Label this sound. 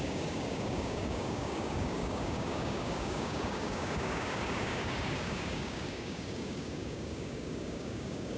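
ocean waves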